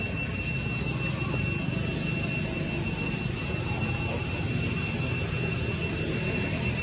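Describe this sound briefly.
A steady, high-pitched insect drone, one unbroken whine with a fainter overtone above it, over a low rumbling background.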